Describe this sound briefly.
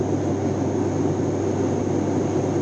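Turboprop airliner's engines and propellers heard from inside the cabin: a steady drone with a constant low hum under an even rushing noise, unchanging throughout.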